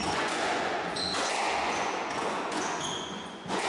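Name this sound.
squash ball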